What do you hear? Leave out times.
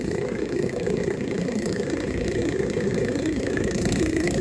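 Two-stage gas snowblower engine running steadily while it clears and throws snow, growing louder as the machine comes closer.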